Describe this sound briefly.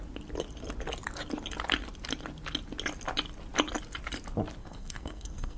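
Close-miked chewing of saucy tteokbokki rice cakes.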